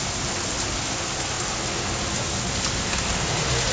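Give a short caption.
Heavy downpour on a flooded street: a steady, loud hiss of rain.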